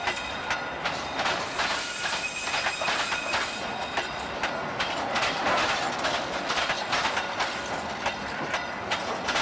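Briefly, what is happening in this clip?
Empty railway flat wagons rolling past close by: their steel wheels clatter over the rail joints and a track crossing in a fast, continuous run of clicks and knocks.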